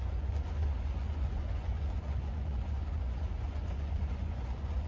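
Semi-truck diesel engine running at low speed, a steady low rumble heard from inside a truck cab.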